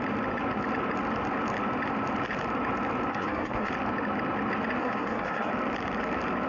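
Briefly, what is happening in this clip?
Wind rushing over the microphone with steady road rumble and a fine, constant crackling rattle, from a camera moving fast down a paved mountain road.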